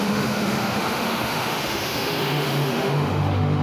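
A pair of Top Fuel dragsters' supercharged nitromethane-burning V8s at full throttle through a launch and run down the strip: a very loud roar that starts suddenly and holds steady for about four seconds.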